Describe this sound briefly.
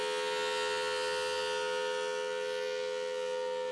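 Federal Signal Thunderbolt 1000T dual-tone rotating siren sounding a steady alert: two sustained notes close in pitch sound together as a chord.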